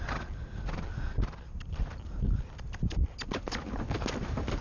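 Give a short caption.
A horse's hoofbeats on grass turf, an irregular run of thuds over a steady low wind rumble on the microphone.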